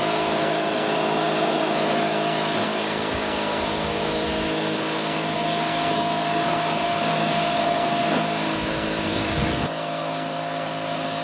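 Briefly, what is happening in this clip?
Pressure washer spraying a jet of water onto a minivan's paint and glass.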